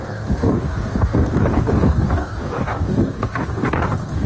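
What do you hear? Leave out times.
1940 Ford 9N tractor's four-cylinder flathead engine idling steadily.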